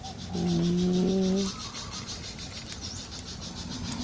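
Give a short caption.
Insects chirring steadily in a fine, rapid pulse.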